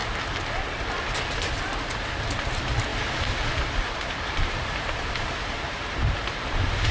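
A burning garage crackling, heard from a distance: a steady hiss with scattered sharp pops. Low rumbling comes in bursts near the end.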